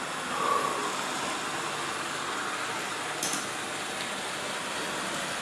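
Robot vacuum cleaner running, giving a steady whir from its motor and brushes, with a brief louder sound about half a second in.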